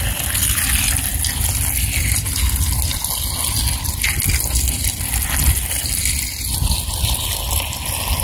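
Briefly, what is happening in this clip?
Garden hose running water into a stainless steel bowl of freshly harvested spinach leaves, rinsing them: a steady sound of running, splashing water.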